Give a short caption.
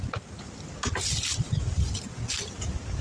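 Scattered light clicks and knocks of hands and a sponge working wooden beams.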